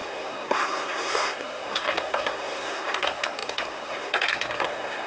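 4 mm beads clicking lightly against each other and the beading needle as they are picked up and threaded: scattered small taps, some in short quick runs.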